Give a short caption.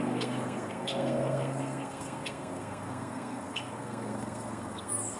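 Outdoor backyard sound with small birds chirping: scattered short, high chirps and a couple of quick sweeping calls over a soft, low background rumble.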